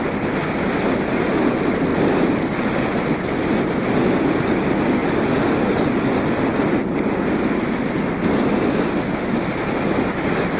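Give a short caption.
Wind blowing across the microphone: a steady rushing noise that swells and eases a little.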